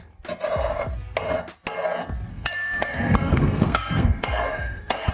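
A metal spoon scraping and clinking against a stainless-steel pot as it stirs, with many sharp knocks, while coconut curds fry in their own coconut oil underneath.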